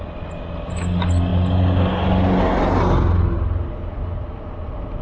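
A motor vehicle passing close by on the road, its engine hum and tyre noise swelling to a peak about two to three seconds in, then fading.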